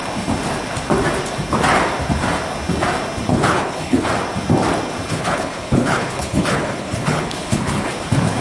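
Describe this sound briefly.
Hanoverian mare's hooves on sand arena footing at the canter.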